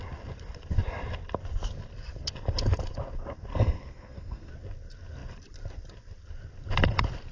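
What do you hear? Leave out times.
Water sloshing around a small fishing kayak at sea, with wind buffeting the microphone, broken by several sudden loud noises.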